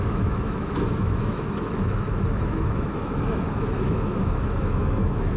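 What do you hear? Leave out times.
Heavy construction machine's diesel engine idling steadily, a low rumble with a few faint clicks.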